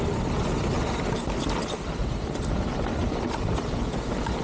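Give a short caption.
Mountain bike descending a rough trail at speed: tyres rumbling over rock and roots, with the chain and frame rattling and many sharp knocks from impacts.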